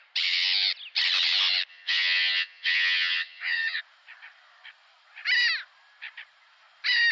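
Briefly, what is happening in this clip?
Gulls calling.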